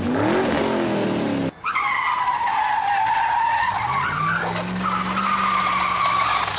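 Racing-car engine revving and tyre squealing, the engine pitch rising and falling. About one and a half seconds in it cuts off suddenly, giving way to a long high squeal with a low engine note rising beneath it, which stops abruptly near the end.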